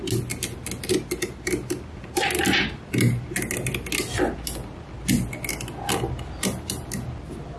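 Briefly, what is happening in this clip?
Small neodymium magnet balls clicking sharply as they snap together and are pressed into place by hand, in irregular runs of clicks.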